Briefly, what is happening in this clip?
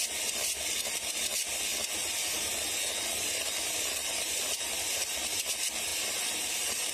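Electric hand mixer running steadily at a constant speed, its twin beaters whisking a thin cocoa sponge batter in a glass bowl.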